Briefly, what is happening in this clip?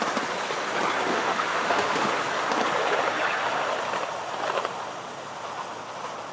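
A 7¼-inch gauge miniature train, hauled by a diesel-outline locomotive, running past, its wheels rumbling and clattering on the track.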